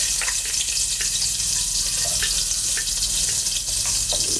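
Chopped onions sizzling in hot oil in a pot: a steady frying hiss, with a few light clicks of a spatula scraping the onions off a plate.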